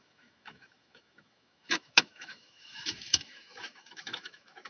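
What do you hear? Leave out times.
Toy packaging being handled and tugged at: scattered small clicks and crinkles.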